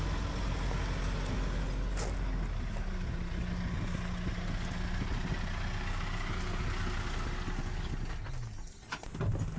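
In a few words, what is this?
tractor engine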